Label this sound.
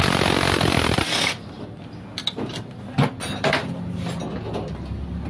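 impact wrench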